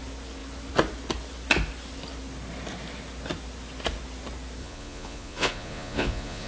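Glossy Panini Prizm baseball cards clicking faintly as they are slid off a stack one by one, about eight light, irregular clicks.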